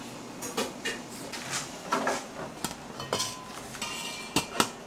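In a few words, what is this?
pots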